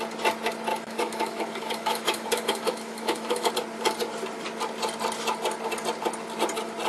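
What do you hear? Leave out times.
Hand file rasping back and forth along the grooves of a hand-carved mahogany barley twist, in quick, steady, repeated strokes, with a few brief breaks.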